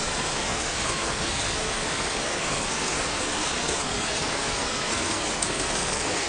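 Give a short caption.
Heavy rain falling steadily: a dense, even hiss with scattered sharper drop ticks.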